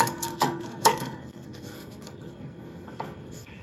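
Ratchet strap buckle clicking as it is worked, a few sharp clicks about half a second apart in the first second or so.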